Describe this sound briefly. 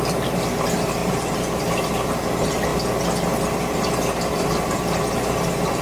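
Aquarium air stones bubbling, a faint steady trickle and fizz of water with a low steady hum underneath.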